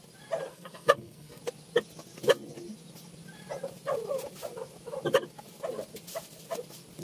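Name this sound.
knocking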